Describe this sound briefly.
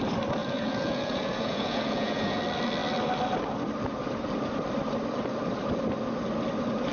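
Steady riding noise of a bicycle on paved paths, heard close from a camera on the handlebars.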